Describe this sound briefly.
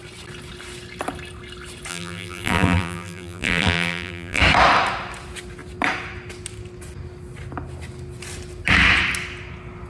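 Hammer blows on a wooden block held against a Caterpillar 3406E's brake oil cooler, knocking the stuck cooler loose.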